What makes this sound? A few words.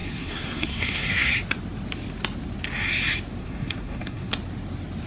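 paint pen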